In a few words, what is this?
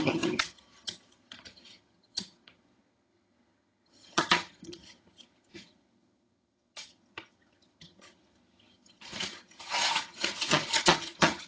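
tabletop objects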